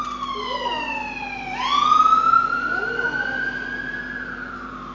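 An emergency vehicle's siren wailing: its pitch falls slowly, sweeps sharply back up about two seconds in, where it is loudest, then falls again and fades near the end.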